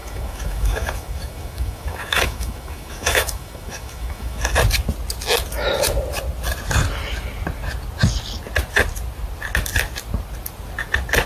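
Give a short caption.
Knife shaving wood.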